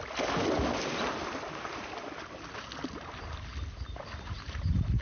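A person plunging forward into pond water to swim: a loud splash about half a second in, then water splashing and swishing more softly as he swims. A low irregular rumble builds near the end.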